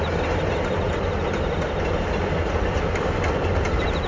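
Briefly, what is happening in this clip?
Steam-hauled passenger train crossing a steel girder bridge: a steady rumble of wheels on rails with faint rhythmic clicking.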